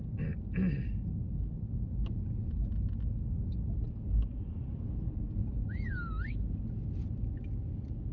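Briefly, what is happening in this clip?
Steady low rumble of road and tyre noise inside the cabin of a moving Honda Accord Hybrid, with a few faint clicks.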